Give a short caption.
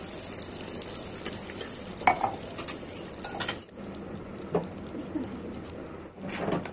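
Ghee and oil sizzling in a hot nonstick kadai, with a steady hiss throughout. A wooden spatula scrapes and knocks against the pan several times.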